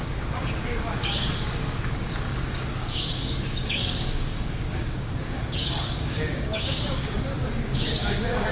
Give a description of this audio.
At the intersection, Bird call, Traffic sound, Dog barking, Binaural recordings, Sony PCM D100+ Soundman OKM II